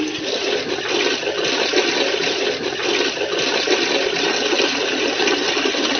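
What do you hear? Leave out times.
Water rushing steadily into a top-loading washing machine's tub as it fills.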